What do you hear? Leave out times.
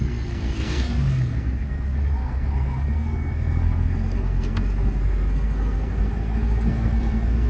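Toyota Hilux pickup driving on a rough road, heard from inside the cab: a steady low engine drone with road noise.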